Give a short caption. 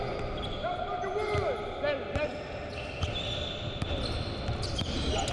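Basketballs bouncing on a hardwood gym floor during a game, with a run of sharp impacts, mixed with players' voices calling out, all echoing in a large gym.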